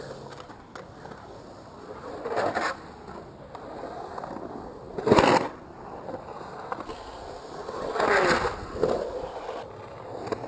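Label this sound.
skateboard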